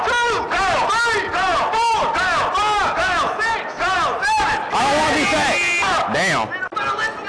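Loud, rhythmic shouting from young men, a run of rising-and-falling yells about three a second, like a chant, with a short break about six and a half seconds in.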